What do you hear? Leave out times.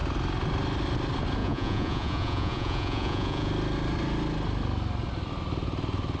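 Kawasaki KLX300 dual-sport motorcycle's single-cylinder four-stroke engine running at low riding speed, heard close up from the rider's seat. Its pitch rises and eases a few times with the throttle.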